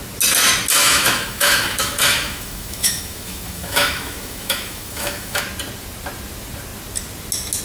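Pencils and a plastic tray being handled in a tin pencil box: about half a dozen sharp clicks and taps in the first four seconds, then a few fainter ticks.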